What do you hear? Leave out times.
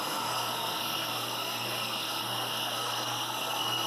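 Ammco bench brake lathe running, its twin cutting bits taking a fast resurfacing cut across both faces of a spinning brake rotor.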